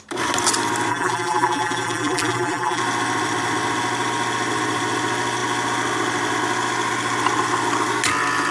Mechanical - CanOpenerRunning
Mechanical electric can-opener running; rhythmic clicks open; metal on metal; machine whirring; start and stop. Recorded in a household kitchen.